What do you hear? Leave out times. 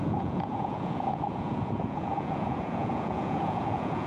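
Continuous rushing roar of big whitewater rapids crashing over a river wave.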